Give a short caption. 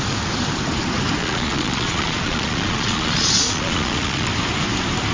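Fast-flowing river rushing steadily over rocks.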